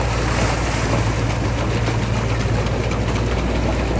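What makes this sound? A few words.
vehicle engine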